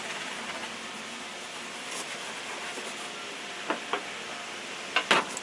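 A cloth rag wiping over the plywood of a boat transom: a few short scuffs and knocks, clustered past the halfway point, over a steady background hiss.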